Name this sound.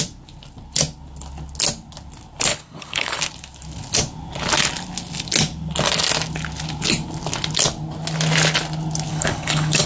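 slime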